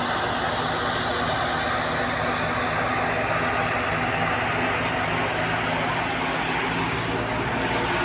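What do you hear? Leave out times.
Wheat thresher powered by a Fiat 640 tractor, running steadily while sheaves are fed in: a dense, even machine noise with the tractor's diesel engine humming low beneath it.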